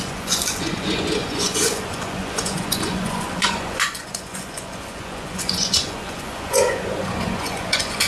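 A paper banknote being folded and creased by hand: irregular crinkling and sharp crackles of the crisp note, the loudest a little after three and a half seconds in.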